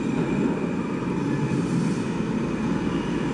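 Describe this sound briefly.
New York City subway train in motion.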